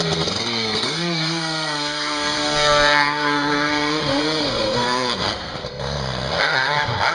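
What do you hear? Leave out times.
Two-stroke 250R ATV engine revving hard under load.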